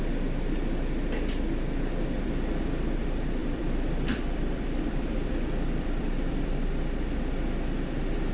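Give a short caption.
Steady hum and fan-like hiss inside a stationary motorhome's cab with the engine idling, with four faint ticks spread through it.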